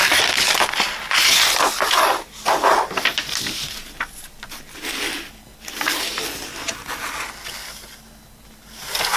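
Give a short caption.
Paper rustling and crinkling in uneven bursts as a folded CD insert is pulled out of its plastic jewel case and opened out into a poster, with sharp clicks and taps from handling the case.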